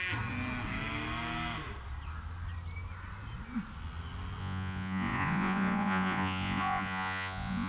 Sledmere - Playing bowls with a cow chorus ...
Playing bowls with a cow chorus ... bowls rink is in a field with a large herd of cattle ... open lavalier mics clipped to sandwich box ... bird calls ... jackdaw ... house martins ... pied wagtail ... traffic noise ...